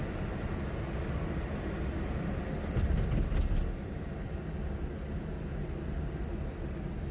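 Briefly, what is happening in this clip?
Road and engine noise heard from inside a moving car's cabin.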